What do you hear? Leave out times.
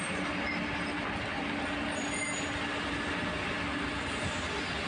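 Diesel hydraulic excavators working, the nearest a Komatsu PC200 digging and swinging a loaded bucket.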